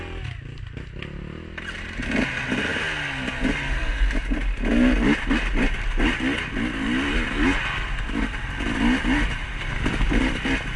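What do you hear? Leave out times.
Dirt bike engine revving up and down with the throttle as the bike climbs rough trail.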